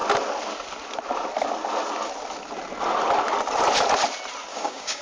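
Mountain bike ridden along an overgrown trail: brush and branches rustling and scraping past, with sharp knocks and rattles from the bike over rough ground. Loudest about two and a half seconds in.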